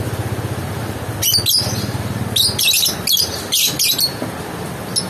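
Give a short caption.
Fischer's lovebirds chirping: short, sharp, high-pitched calls, some single and some in quick clusters of several, scattered throughout.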